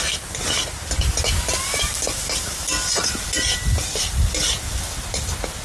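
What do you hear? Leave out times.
Sliced onions, garlic, chilli and ginger frying and sizzling in hot mustard oil, with a spatula repeatedly scraping and clicking against the pan as they are stirred to brown.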